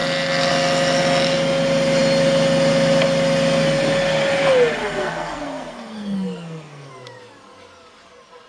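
Homemade router table driven by an old washing-machine motor, running steadily with a high whine. About four and a half seconds in it is switched off and spins down, its pitch falling as it fades.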